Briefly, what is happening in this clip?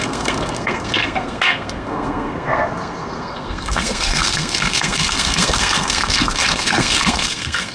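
Green peppers and tomatoes knocking as they tip into a copper pan.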